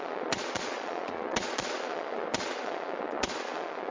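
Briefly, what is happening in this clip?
Smith & Wesson M&P15 AR-15 rifle firing .223 rounds semi-automatically.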